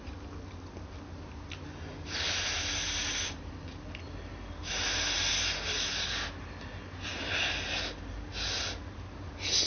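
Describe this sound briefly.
A man eating stir-fried vegetables with chopsticks.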